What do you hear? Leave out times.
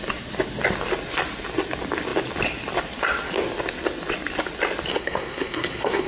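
A person chewing and biting food, with irregular wet mouth clicks and smacks and occasional crunches.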